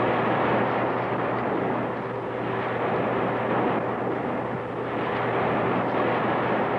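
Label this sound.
rumble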